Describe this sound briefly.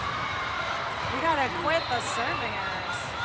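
The echoing din of a large hall full of indoor volleyball: many voices of players and spectators calling and chattering, with the sharp smacks and thuds of volleyballs being hit and bouncing on the courts.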